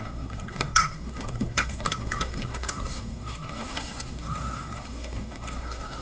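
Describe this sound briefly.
Scattered clicks and knocks of plastic and metal parts being handled: a CPU cooler's black plastic air duct being worked on its heatsink.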